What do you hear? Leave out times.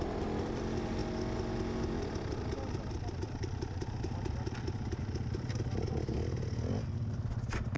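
Enduro dirt bike engine running under load on a rough gravel track, its revs rising and falling several times.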